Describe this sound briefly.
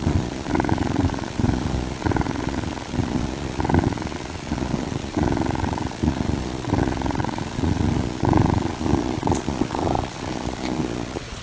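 Ragdoll kitten purring steadily while being stroked, a faint low rumble with a regular rise and fall.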